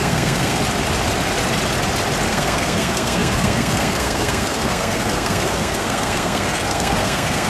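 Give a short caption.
Rain falling steadily, a dense even hiss.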